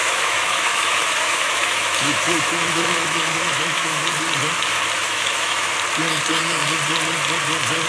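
A large congregation clapping steadily, a continuous even patter of many hands.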